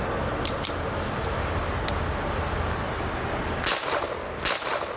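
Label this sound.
pistol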